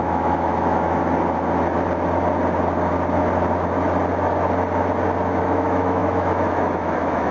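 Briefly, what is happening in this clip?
Loud, steady driving noise picked up by a small camera mounted on the front of a moving car.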